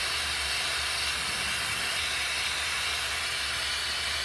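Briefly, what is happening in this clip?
Oxy-fuel hand torch flame hissing steadily as it heats glass on a glass lathe, over a low steady hum.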